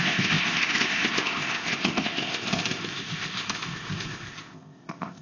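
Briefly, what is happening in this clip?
TOMIX N-gauge JR 103 series model train running on layout track: a steady rattle of wheels and motor with fast, fine clicking.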